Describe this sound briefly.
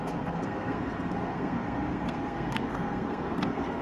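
A steady machine hum with two faint high steady tones running through it, like an appliance running in a small room. Scattered small clicks and ticks sit on top of it, fitting the handling and chewing of food close to a clip-on microphone.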